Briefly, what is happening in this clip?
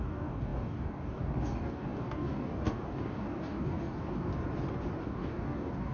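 Steady cabin noise inside an Airbus A380 airliner, a low, even rush of air and engines, with a few faint clicks.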